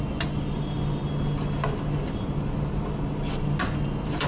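Four light clicks and taps from handling the capillary tube and evaporator coil while the tube is bent by hand, the last, near the end, the loudest, over a steady low hum.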